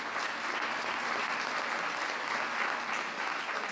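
Applause: a crowd of people clapping their hands together, steady throughout.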